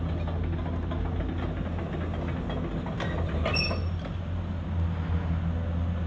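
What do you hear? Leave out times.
Caterpillar 321D tracked excavator's C6.4 diesel engine running steadily as the machine travels on its steel tracks and swings, with a few sharp clanks.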